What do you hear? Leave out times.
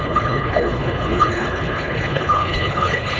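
Approaching passenger train hauled by an electric locomotive, giving a steady low rumble along the track. Light intermittent metallic clinks of a bell hung on a buffalo's neck sound over it.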